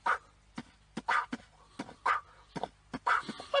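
A goat making a rapid series of short, sharp huffs and puffs through its mouth at an irregular rhythm, several to the second.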